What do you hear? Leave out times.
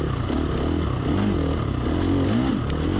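KTM 350 XC-F dirt bike's single-cylinder four-stroke engine running under load while being ridden, its revs rising and falling constantly as the throttle is worked.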